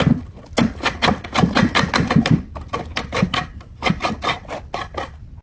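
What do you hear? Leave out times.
A utility knife blade scraping and cutting at the old paper cone and glued surround of a subwoofer, with the cone material cracking and tearing away from the frame in many short, rapid strokes. Two spells of busier scraping come in between sparser strokes.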